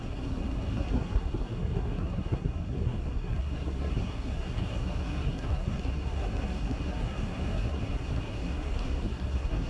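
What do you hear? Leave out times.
Ural sidecar motorcycle's boxer-twin engine running as the rig rides along the road, under a steady, heavy wind rumble on the microphone.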